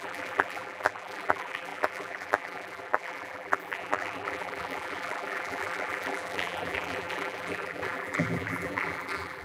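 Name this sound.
applause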